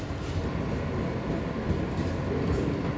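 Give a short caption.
New York City subway car running along the track, a steady rumble of wheels on rails heard from inside the car.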